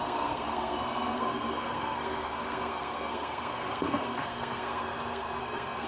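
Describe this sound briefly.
Electric motor of a fish grinder running steadily with a hum, grinding fish into chum.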